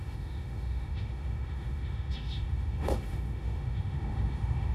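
A golf iron strikes a foam golf ball off a turf hitting mat: one sharp click about three seconds in.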